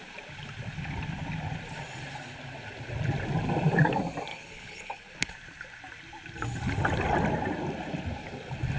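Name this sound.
water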